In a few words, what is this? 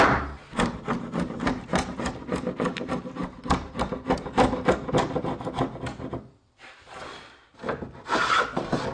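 circular saw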